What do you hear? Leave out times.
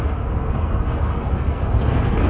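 Bus engine running and tyre and road rumble heard from inside the cab beside the driver, steady and loud, with occasional knocks and rattles from the bus body on the rough road.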